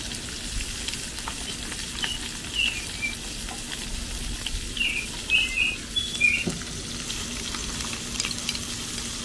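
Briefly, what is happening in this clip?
Carp pieces deep-frying in hot oil, a steady sizzle.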